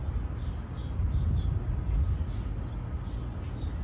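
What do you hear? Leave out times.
Footsteps and light clicks on a concrete dog run over a low steady rumble.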